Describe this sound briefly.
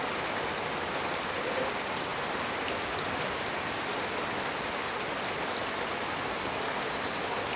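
Heavy rain falling steadily on corrugated metal roofing, an even, unbroken hiss with no thunder.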